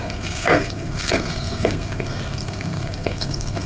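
A few light, irregular clicks and knocks of crockery and serving utensils being handled, the sharpest about three-quarters of a second in.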